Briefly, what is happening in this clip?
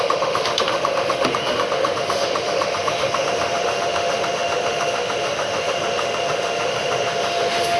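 Large LG washing-machine direct-drive motor spinning as a generator, driven through an inverter from a 12-volt battery: a steady whirring hum with a steady whine and a fast, even ticking.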